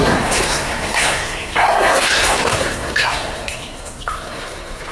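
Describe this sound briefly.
Kayak paddle strokes in still water: the blades dipping and splashing, with water dripping off the raised blade.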